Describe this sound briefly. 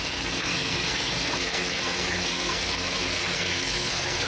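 Wet raw chicken pieces sizzling as they are lowered into hot oil in an aluminium pot, a steady frying hiss from the water on the meat, with a few sharp clinks of the ladle against the pot.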